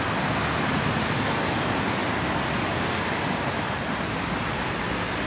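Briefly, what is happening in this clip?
Street traffic.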